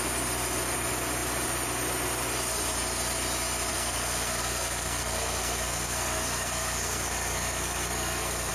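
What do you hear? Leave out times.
Wood-Mizer LT40 Wide band sawmill running steadily, its engine driving the band blade as it saws boards off a cant.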